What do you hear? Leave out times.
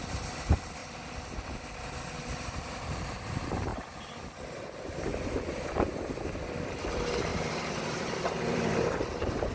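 Hutte HBR 203 D drill rig's power-pack engine running, its level swelling and dipping as the rig's hydraulics are worked by remote control.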